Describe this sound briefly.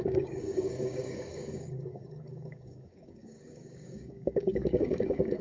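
A scuba diver breathing through a regulator underwater.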